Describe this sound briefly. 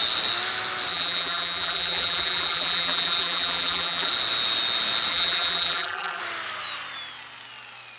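Electric angle grinder with a flap disc sanding welded-over holes flush on a metal bar. Its motor whine sags in pitch several times as it is pressed into the work.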